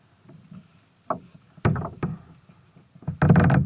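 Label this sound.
kayak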